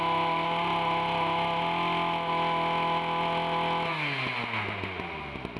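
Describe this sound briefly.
Ryobi 26cc two-stroke brush cutter engine with a sound-damping muffler, starting up and revving to a steady high speed.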